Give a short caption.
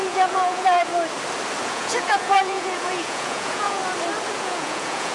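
A high-pitched voice making long, drawn-out, wavering sounds over a steady, loud rushing noise like running water.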